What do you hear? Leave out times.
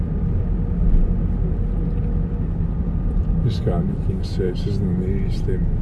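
Steady low rumble of a car driving through city streets, heard from inside the cabin.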